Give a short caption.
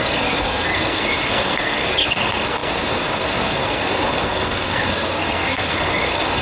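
Wild songbirds singing outdoors over a steady background hiss.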